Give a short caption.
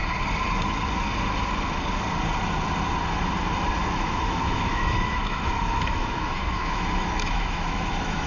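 Racing kart driven flat out on an indoor track, heard from on board: its drive note holds steady in level and wavers up and down in pitch with speed through the corners, over a heavy low rumble.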